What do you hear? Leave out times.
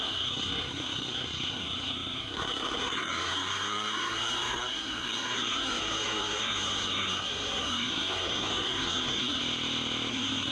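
Sport quad bike's engine under way on the road, its revs climbing and dropping.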